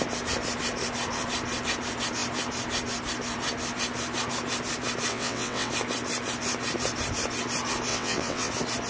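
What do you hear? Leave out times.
Inflatable vinyl beach ball being handled as it is blown up: a rubbing, rasping sound that repeats in a quick, even rhythm.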